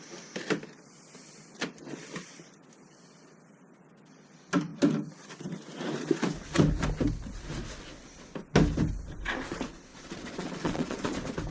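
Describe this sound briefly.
A knife slicing through packing tape along a cardboard box seam: a series of faint scratchy strokes.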